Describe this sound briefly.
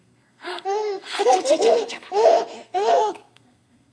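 A baby laughing in bursts of high-pitched, rising-and-falling squeals.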